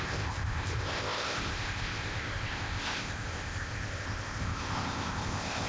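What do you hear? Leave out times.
Quadcopter with 2212 1000kv brushless motors flying overhead, its propellers giving a steady buzz whose pitch rises and falls with the throttle.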